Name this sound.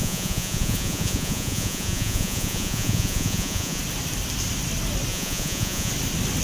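rain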